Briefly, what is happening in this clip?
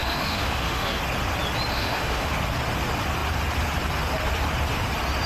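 Steady outdoor ambience, an even rush with a low hum under it.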